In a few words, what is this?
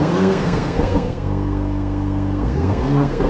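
car engine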